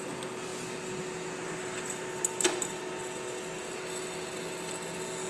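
Steady hum of a switched-on 3D printer with its fans running. About two and a half seconds in come a few small clicks and knocks as hands handle the extruder carriage.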